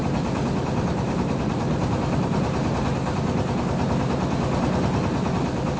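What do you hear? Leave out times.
Boat engine running steadily while the boat cruises, heard from on board: a loud, even drone.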